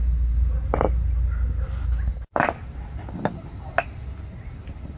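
A few sharp knocks, like hard strikes: a quick double knock about a second in, a louder single knock just after the middle, then two fainter ones. A low steady rumble underneath cuts off suddenly just before the loudest knock.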